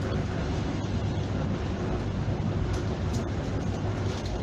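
ER9P electric multiple unit running at speed, heard from inside the passenger car: a steady rumble of wheels on rail with a low hum under it.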